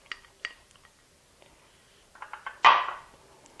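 Small glass prep bowls and a large glass mixing bowl clinking and tapping as chopped scallions are tipped in: a few light ticks early on, a cluster of taps about two and a half seconds in, then a louder knock just before three seconds.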